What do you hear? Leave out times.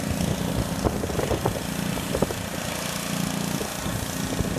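Small gasoline engine of a pressure washer running steadily, over the hiss of the spray.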